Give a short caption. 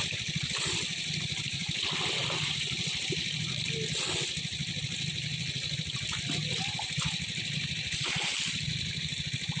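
Water running steadily through a muddy channel, with a low hum underneath. Three brief louder rushes come as bowlfuls of wet fish are scooped from a wicker basket and tipped into a plastic crate.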